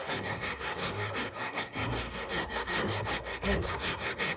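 TOTAL THT55166D 400 mm hand saw cutting through a small log, the teeth biting into the wood in a steady rhythm of back-and-forth strokes.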